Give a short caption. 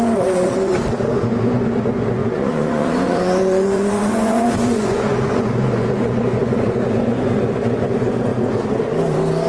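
A modified 1400-horsepower Lamborghini Huracán's V10 engine accelerating through the gears, heard from inside the cabin. Its pitch climbs and drops back at each upshift, several times.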